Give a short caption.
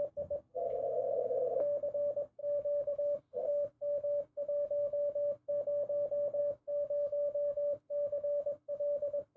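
Morse code (CW) from an amateur shortwave transceiver: a single tone of about 600 Hz keyed in dots and dashes.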